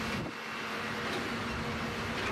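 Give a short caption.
Diesel engines of Hitachi ZAXIS hydraulic excavators running under load with a steady hum while they dig and swing, dumping soil into a dump truck.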